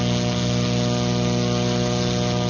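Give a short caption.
Cessna 206's Continental IO-550 six-cylinder engine, cowling off and propeller turning, running steadily on a ground engine test.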